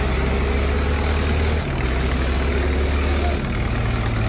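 Diesel tractor engines running hard, a loud low drone with a fast pulsing beat that shifts in pitch about two seconds in and again near the end.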